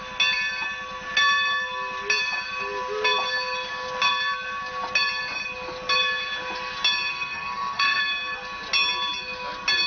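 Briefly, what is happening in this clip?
Steam locomotive No. 90 blowing its steam whistle in the grade-crossing pattern: two long blasts, one short, one long. Around the whistle, the train's wheels click steadily over the rail joints as the engine and coaches pass close by.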